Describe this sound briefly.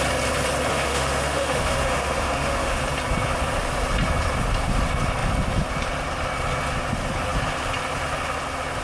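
Farm tractor's diesel engine running under load while pulling a disc harrow through soil.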